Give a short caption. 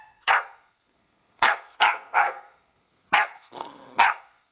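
Small dog barking at close range in short, sharp single barks, about nine of them, some in quick pairs and triplets.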